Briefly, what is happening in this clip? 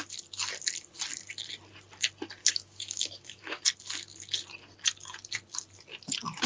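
A person eating seafood boil up close: irregular biting, crunching and chewing, with louder runs of crunching at intervals.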